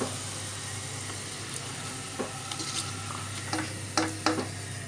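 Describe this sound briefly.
Hot oil sizzling steadily in a wok where potato pakoras are deep-frying, with a few light knocks of a plastic slotted spoon against the pan as the fritters are lifted out.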